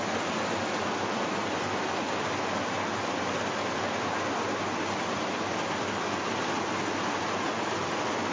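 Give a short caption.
WL-24 eddy-current vegetable washing machine running: water churning and splashing steadily in its tank as the current tumbles leafy greens, with a machine running underneath.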